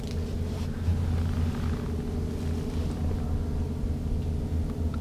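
A motor running steadily with a low, even hum.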